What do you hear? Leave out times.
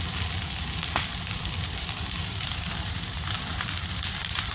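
Steady sizzling, as of food frying, dotted with sharp crackles and pops.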